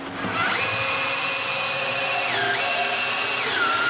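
Cordless drill motor whining as it spins the mill's Y-axis ball screw, driving the saddle along its travel. The pitch dips briefly about halfway through, then drops lower and holds near the end as the drill slows.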